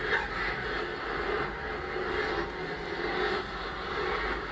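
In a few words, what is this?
dog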